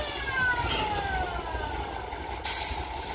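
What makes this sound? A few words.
train horn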